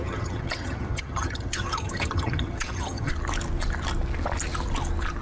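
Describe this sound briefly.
Crunching bites into frozen green basil-seed ice balls, with many sharp cracks and crackles of ice breaking and being chewed close to the microphone. A steady low hum sits underneath.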